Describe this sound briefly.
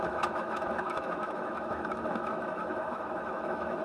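7¼-inch gauge live steam model of a German Class 23 locomotive running along the track: a steady, fast mechanical rattle and hum of its wheels and running gear on the rails.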